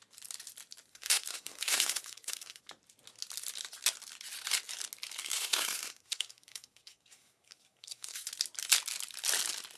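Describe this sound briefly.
Panini Prizm basketball card pack wrappers being torn open and crinkled by hand: a run of irregular rustling and crackling bursts with short pauses between them.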